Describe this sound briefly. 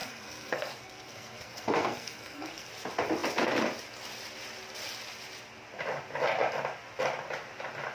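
Ceramic bio-ring filter media tipped from a plastic bag into a plastic aquarium filter compartment and shifted by hand, clattering in bursts with the bag crinkling.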